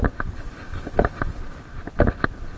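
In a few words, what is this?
footsteps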